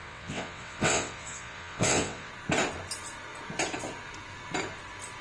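Wooden spatula knocking against a steel kadai as thick, stiff moong-flour dough is stirred and pressed while it cooks: six sharp knocks about a second apart, the first the loudest.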